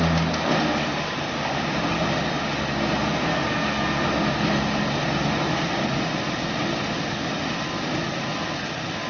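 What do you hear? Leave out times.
Heavy machine's engine running.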